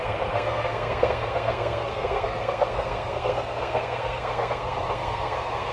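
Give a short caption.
NSWGR 59 class steam locomotive 5910 hauling a long passenger train, heard from a distance: a steady running noise of the train on the rails, with a few scattered clicks and no whistle.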